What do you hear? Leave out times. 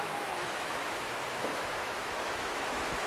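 Steady rush and wash of water, with scattered small knocks and splashes.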